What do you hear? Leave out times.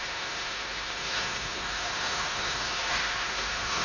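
Fresh rice noodles sizzling in a hot wok while a metal spatula stirs and scrapes them, with scattered clicks of the spatula against the wok.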